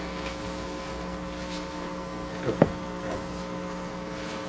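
Steady electrical mains hum from the sound system, held at one pitch over faint room noise, with one brief faint sound a little over halfway through.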